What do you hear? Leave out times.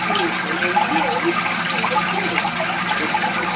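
Running aquarium filter: water trickling and bubbling steadily, with a steady low hum underneath.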